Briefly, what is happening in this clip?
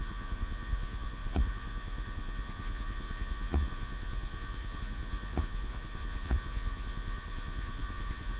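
A steady mechanical hum made of several unchanging tones over a low rumble.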